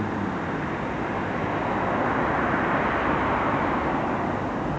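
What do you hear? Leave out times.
Small electric coaxial-rotor RC helicopter (Esky Big Lama) flying overhead, its rotors whirring against outdoor traffic noise that swells and fades several times.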